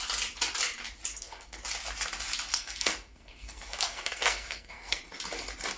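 Brown kraft paper wrapping crinkling and rustling as a small parcel is unwrapped by hand, in a string of irregular crackles.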